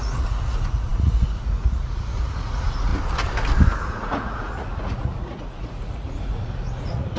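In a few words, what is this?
RC car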